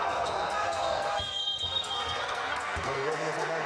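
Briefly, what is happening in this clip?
A basketball bouncing on an indoor court during play, over players' voices calling out.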